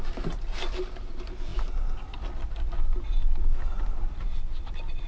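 Light clicks, taps and rubbing of hands handling a sawmill's metal electrical control panel and its wiring, with a few sharper clicks near the end.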